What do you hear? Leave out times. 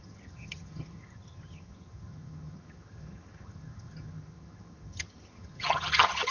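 Shallow floodwater sloshing and trickling as hands work in it to set a baited fishing hook line.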